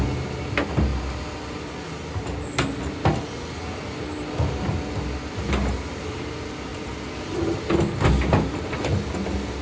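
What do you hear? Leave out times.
Doosan excavator's diesel engine running steadily, with scattered sharp knocks and clunks through the working.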